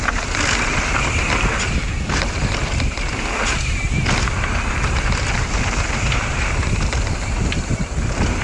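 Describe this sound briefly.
Wind rushing and buffeting over a GoPro Hero 8 microphone on a mountain bike riding down a dirt trail, mixed with tyre noise on the dirt and short clatters of the bike over bumps.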